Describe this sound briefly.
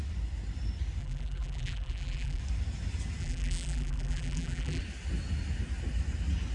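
Steady low rumble of Florida East Coast diesel-electric locomotives running in the rail yard as one unit moves slowly along the tracks.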